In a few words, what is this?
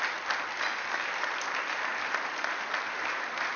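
applause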